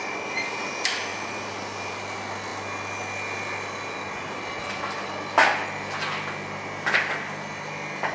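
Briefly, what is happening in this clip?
Clicks and knocks from a lift's hinged stainless-steel landing door being unlatched and pulled open.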